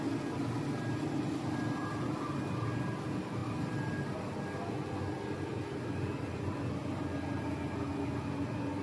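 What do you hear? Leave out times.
Cast stretch film production line running: steady machinery noise from its motors and rollers, with a thin high whine held over it.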